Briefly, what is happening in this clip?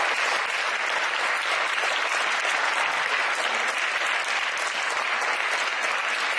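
Audience applauding, breaking out suddenly and keeping up steadily.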